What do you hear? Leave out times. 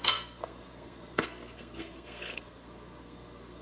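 Measuring cup and metal measuring spoon clinking and knocking against a glass mixing bowl and ingredient containers while flour and baking powder are measured out.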